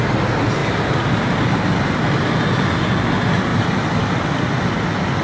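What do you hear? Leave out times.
Steady road, tyre and engine noise inside an Opel Astra's cabin while it cruises along a motorway.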